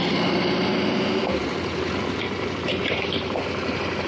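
KTM 890 Adventure's parallel-twin engine running at low revs as the motorcycle rolls slowly over gravel, its note fading as it slows. A few light clicks from the gravel under the tyres.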